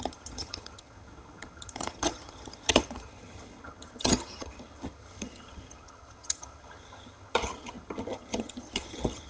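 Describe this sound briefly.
Cardboard box being handled and opened by hand: scattered taps, scrapes and light rustling of cardboard and packing tape.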